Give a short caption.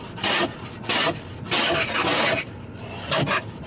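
Ice scraper scraping frost off a car windshield, heard from inside the car through the glass.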